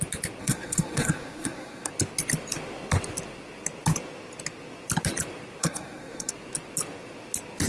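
Typing on a computer keyboard: irregular keystrokes in short runs with pauses between, a few strikes louder than the rest.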